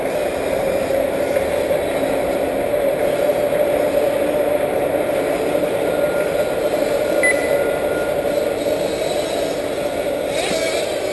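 Several 1/8-scale nitro buggy engines running together, their whine merging into a steady, wavering drone. Short high beeps sound twice near the end.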